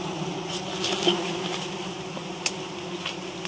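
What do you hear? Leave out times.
Giant honeybees buzzing steadily as a swarm.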